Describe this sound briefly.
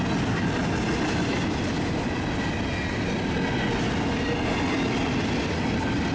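Double-stack intermodal freight train's container cars rolling past a grade crossing: a loud, steady rumble of steel wheels on the rails, with faint high wheel squeal.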